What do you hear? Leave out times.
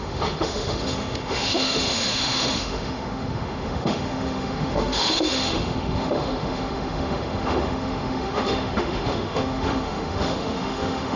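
Passenger train rolling into a station, heard from on board. The wheels clack over rail joints and points over a steady rumble.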